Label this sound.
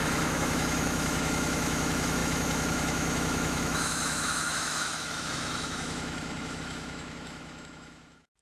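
pump engine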